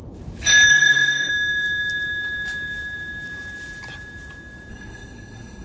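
A single bell-like ding about half a second in, ringing on one clear pitch and fading away slowly over several seconds.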